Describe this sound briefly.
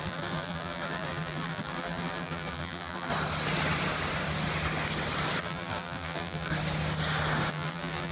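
Wind on the microphone and small waves on the beach, over a steady low hum.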